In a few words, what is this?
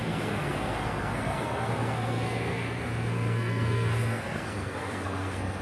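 engine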